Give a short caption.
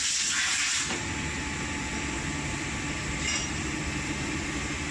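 Machine-shop noise from a floor of running CNC lathes: a steady hum with several held tones.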